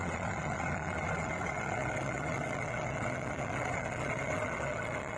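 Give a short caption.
Swaraj 735 FE tractor's three-cylinder diesel engine running steadily under the load of ploughing a wet paddy field, growing louder as the tractor comes close.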